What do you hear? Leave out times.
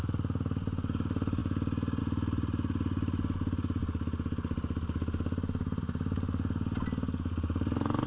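A Yamaha sport ATV engine running at low speed on a rough trail.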